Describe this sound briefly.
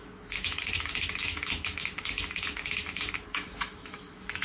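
Alice-layout mechanical keyboards being typed on.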